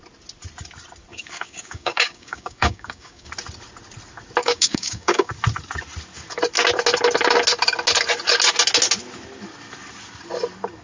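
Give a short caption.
Scattered light clicks, knocks and rustles of hands handling beech tray sides and plastic spring clamps on a worktable.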